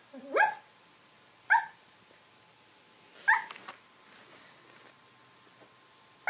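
A dog barking in its sleep while dreaming: four short barks, irregularly spaced one to three seconds apart.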